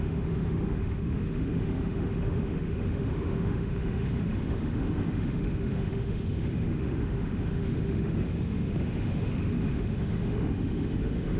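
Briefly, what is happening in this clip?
Motorcycle engine running steadily at cruising speed along the road, heard from the bike the camera rides on. Wind and road noise rush over the microphone.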